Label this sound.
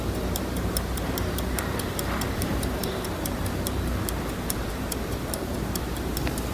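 pocket watch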